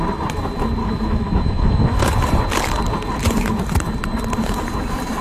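A large electric RC truck driving through thin ice: its motor whines steadily under the crunch of ice breaking under the tyres, with sharp cracks and ticks of ice chips scattered throughout.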